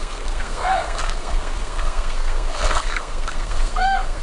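Harbour ambience: a steady wash of water with a low hum, broken by two short pitched squawks, about a second in and again about four seconds in, and a knock near the middle.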